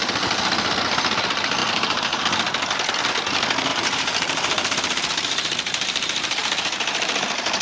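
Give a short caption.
Horse-drawn, ground-driven sickle bar mower, its cutter bar rattling steadily as it cuts pasture grass.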